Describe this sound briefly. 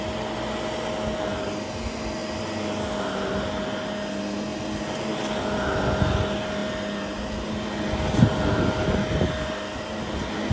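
Shark upright vacuum cleaner running steadily as it is pushed back and forth over a rug, dry-vacuuming it.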